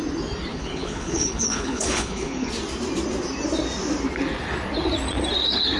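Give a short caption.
Pigeons cooing, a soft continuous murmur of overlapping low calls over a low rumble.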